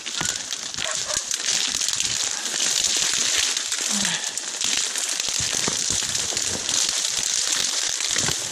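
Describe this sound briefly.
Dry reed stems rustling, crackling and snapping as someone forces a way through a dense reed bed, the stems scraping close against the microphone.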